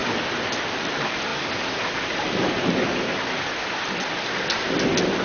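Heavy rain falling steadily during a thunderstorm, with sharp ticks of single drops striking close by. A low rumble of thunder swells about two and a half seconds in and again near the end.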